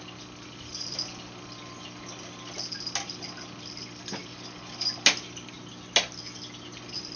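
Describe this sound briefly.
Scattered sharp taps and clicks as two cats swat and pounce at a toy on a kitchen floor.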